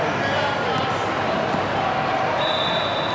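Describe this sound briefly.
Basketball game noise in a gym hall: a ball bouncing on the court amid players' and spectators' voices.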